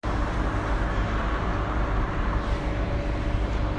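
Steady city street noise with a low rumble of road traffic, heard through a phone's microphone.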